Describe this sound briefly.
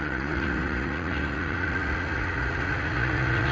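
A motor vehicle's engine running under way.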